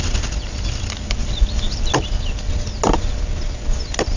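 Three short sharp knocks, about a second apart, from handling at the waterside, over a faint outdoor background.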